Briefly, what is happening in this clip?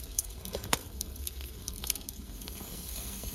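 Charcoal embers crackling in a barbecue grill, with scattered irregular small pops over a low steady hiss.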